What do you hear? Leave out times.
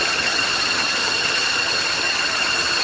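F-16 fighter jets' engines idling on the ramp: a steady, loud, high-pitched whine made of several held pitches.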